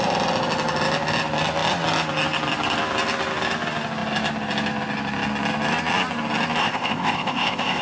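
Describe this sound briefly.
Race snowmobile engine running close by at a low idle, with a few small blips of the throttle that briefly waver its pitch.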